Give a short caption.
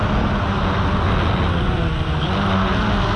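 A drone's motors and propellers buzzing in flight, with a steady low hum that steps up and down in pitch several times as the throttle changes, over a wash of rushing noise.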